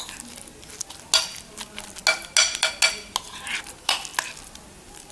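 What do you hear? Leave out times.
A metal spoon stirring a thick mash of kabocha squash, yogurt and crushed crackers in a glass bowl.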